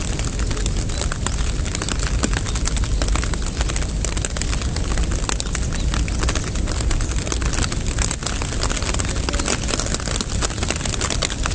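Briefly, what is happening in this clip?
Steady rain: a dense, unbroken patter of raindrops falling close by, with a constant high hiss.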